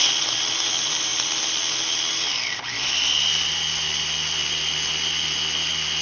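Electric mini chopper motor running with a high whine, chopping sliced lemongrass. It winds down and stops briefly about two and a half seconds in, then starts again as the top is pressed once more.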